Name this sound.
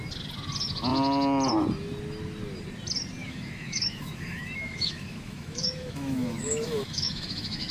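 cattle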